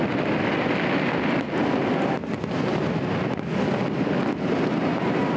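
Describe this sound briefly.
Aerial fireworks shells bursting in quick succession: repeated sharp bangs over a dense, continuous crackling hiss.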